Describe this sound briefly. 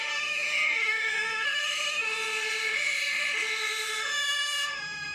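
Two-tone sirens of German fire brigade vehicles on an emergency run, several sounding at once, each alternating between a high and a low note.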